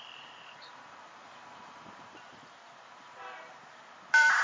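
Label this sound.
horn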